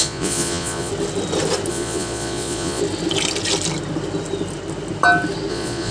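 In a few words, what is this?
spoon stirring pot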